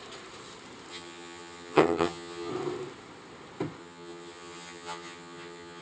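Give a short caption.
Mouth-blown beekeeper's smoker hissing as air is blown through its tube into the freshly lit fuel.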